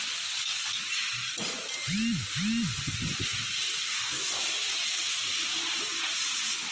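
Steady hiss with a few faint metallic clicks, as a valve-clearance adjusting screw and its lock nut on a Mitsubishi 4D56 cylinder head are worked with a screwdriver and ring wrench. About two seconds in there are two short low tones that rise and fall.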